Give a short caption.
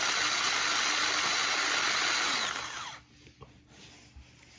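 Cordless mini electric garlic chopper running, its blades whirring through carrot pieces in the plastic jar.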